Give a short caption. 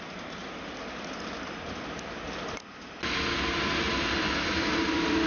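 Intercity passenger train behind an EP09 electric locomotive running through a station. The coaches rumble and hiss steadily as they roll past.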